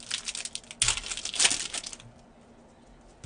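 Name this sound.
card pack wrapper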